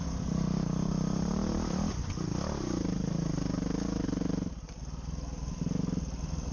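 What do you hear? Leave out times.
Dirt bike engine running under load, heard from a helmet-mounted camera, its pitch rising and falling as the throttle opens and closes.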